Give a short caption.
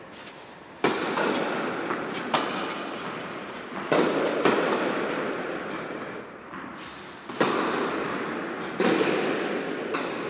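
Tennis ball hit back and forth with racquets on an indoor hard court.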